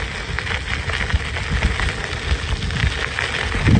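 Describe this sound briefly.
Tyres of a Segway Loomo self-balancing transporter rolling over a gravel path.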